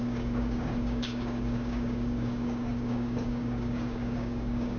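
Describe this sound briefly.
Top-loading washing machine running with its lid open, most likely filling with water for the wash: a steady rush with a constant hum underneath, and a few light clicks.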